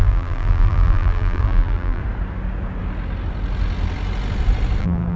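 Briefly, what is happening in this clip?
Deep, noisy rumble of Mount Etna's lava fountain erupting, slowly fading.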